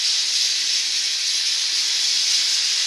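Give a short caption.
Steel wheels of a crude-oil tank-car train rolling past on the rails: a steady, loud hiss that holds unbroken with no clear beats.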